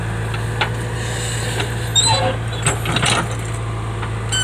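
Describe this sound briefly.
JCB backhoe loader's diesel engine running steadily while the machine digs soil, with scattered short clanks and knocks through the digging.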